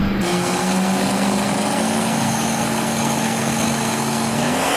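Diesel drag-racing pickup engines running at the starting line, a steady note with a thin high whine over it. Near the end the engine pitch climbs as a truck revs up for the launch.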